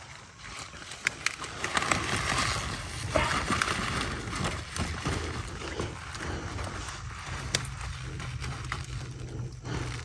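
Rustling and handling noises with scattered light clicks and knocks, loudest a couple of seconds in.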